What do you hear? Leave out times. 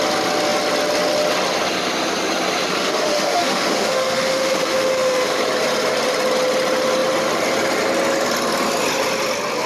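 Vermeer stump grinder running hard with its cutter wheel grinding into a stump. The engine note sags and recovers several times as the wheel bites into the wood under load, over a continuous chipping roar.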